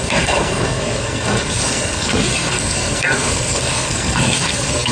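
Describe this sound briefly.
Egg and sacha sauce frying in hot oil in a large iron wok, sizzling steadily.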